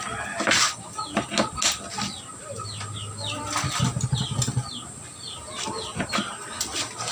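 A 15-inch speaker driver popping with sharp clicks as a battery is touched to its leads, a quick check that the driver works; the loudest pop comes about one and a half seconds in. Birds chirp and chickens cluck in the background.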